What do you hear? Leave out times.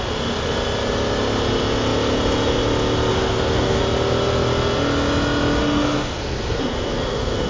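Car engine heard onboard, accelerating through the gears.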